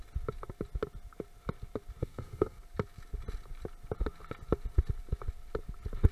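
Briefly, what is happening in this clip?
Mountain bike clattering over a rough trail on a fast descent: a dense, irregular run of knocks and rattles as it bounces over stones and ruts, over a steady low rumble.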